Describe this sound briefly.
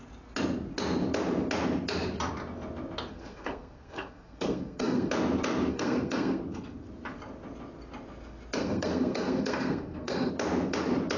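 Hammer driving a cold chisel through the rusted sheet-steel floor of a 1975 Daihatsu F10.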